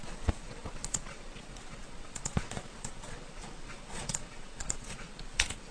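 Computer mouse clicks, a handful of sharp, scattered clicks over a steady faint hiss; the sound cuts off to dead silence about five and a half seconds in.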